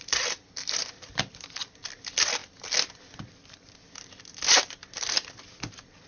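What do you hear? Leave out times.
Foil trading-card packs being ripped open and their wrappers crinkled.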